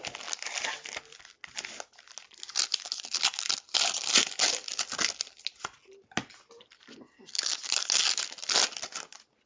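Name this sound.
card pack wrapper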